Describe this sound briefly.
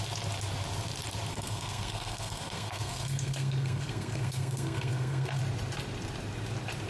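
Egg-battered gimbap slices frying in hot oil in a stainless steel pot.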